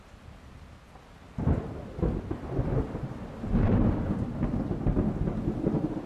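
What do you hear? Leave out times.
Thunderstorm with steady rain.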